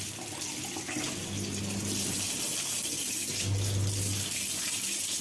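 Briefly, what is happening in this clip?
Kitchen tap running into a stainless-steel sink, the water splashing over a whole fish being rinsed by hand.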